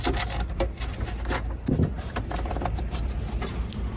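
Long-nose pliers and a crimped wire connector being handled at the charger's transformer: scattered faint clicks, with two quick knocks about one and a half seconds in.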